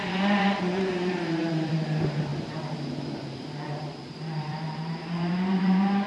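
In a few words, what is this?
rally car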